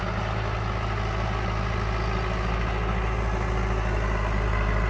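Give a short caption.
Heavy diesel engine of earthmoving machinery running steadily, a continuous low drone.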